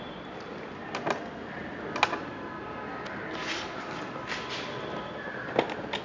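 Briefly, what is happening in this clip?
Metal spanner clinking and knocking against a bolt and its metal bracket under a motorcycle seat while the bolt is unscrewed.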